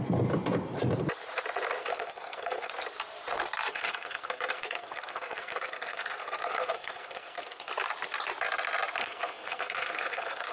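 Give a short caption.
Hand work inside a car door: a small Torx screwdriver undoing the stock door speaker's screws and the speaker being pulled out, giving irregular clicks, taps and light rattles of metal and plastic.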